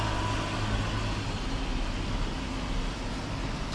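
Street traffic noise: a car running close by, engine and tyres, over a steady urban background.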